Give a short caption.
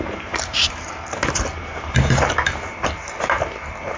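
Close-miked wet chewing and lip-smacking of a person eating stewed pork ribs and rice by hand, with irregular sharp smacks and clicks throughout.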